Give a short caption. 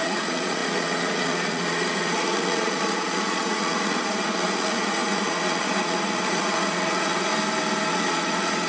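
A boat's engine running steadily under way: a constant drone with several steady tones and no breaks.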